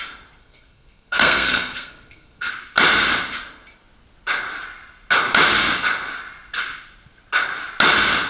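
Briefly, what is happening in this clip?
Gunshots from a shoulder-fired long gun.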